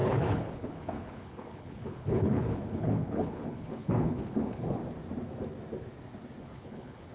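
Thunder rumbling over a steady rain hiss: three loud swells about two seconds apart, each dying away slowly, fading out toward the end.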